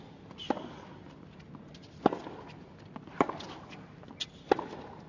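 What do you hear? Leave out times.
Tennis rally on a hard court.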